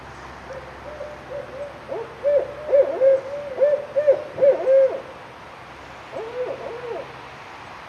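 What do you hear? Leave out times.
Barred owls hooting and calling to each other.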